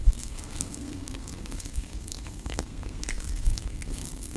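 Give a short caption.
Hands slick with massage oil rubbing and squishing close to the microphone, making a dense run of small wet, sticky clicks.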